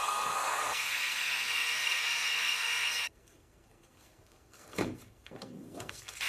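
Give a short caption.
Warrior heat gun running: a steady blowing hiss with a whine that rises as the fan spins up.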